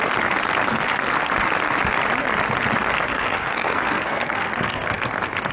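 A seated audience of a few dozen people applauding. The clapping slowly dies away over the last couple of seconds.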